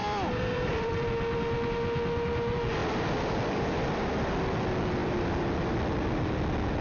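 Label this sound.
motorcycle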